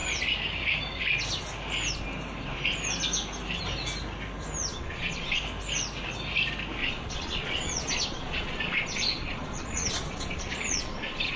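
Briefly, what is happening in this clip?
Birds chirping.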